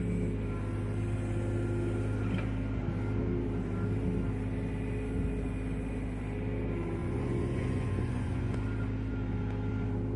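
John Deere mini excavator's diesel engine running steadily under work, a constant hum with an even drone and no change in pace.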